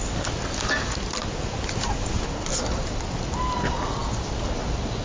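A few sharp clicks and taps from a feeder rod and reel being handled in a cast, the loudest about one and a half seconds in. A short pitched chirp follows a little before four seconds in.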